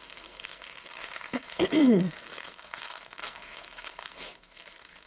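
Crinkling of clear plastic packets of diamond-painting drills being handled and turned over. About two seconds in, a brief hum from a voice falls in pitch.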